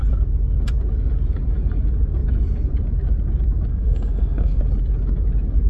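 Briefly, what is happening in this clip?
Steady low rumble inside a car cabin while two people chew sandwiches.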